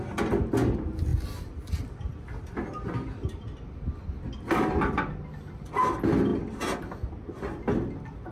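Steel griddle top of a 36-inch Blackstone flat-top grill being lowered and shifted onto its burner frame: a series of metal clanks and scrapes, the loudest about halfway through.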